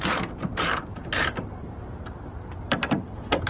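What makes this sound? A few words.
ratchet wrench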